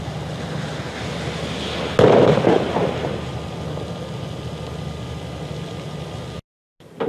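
Steady rush of heavy rain, broken by one loud bang about two seconds in that rumbles away over about a second. The rain cuts off abruptly, and a short knock follows near the end.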